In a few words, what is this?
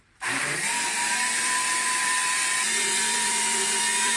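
blender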